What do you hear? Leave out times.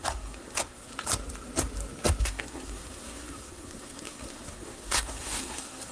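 Thick slime being pressed and kneaded by hand, giving off irregular sharp pops and crackles.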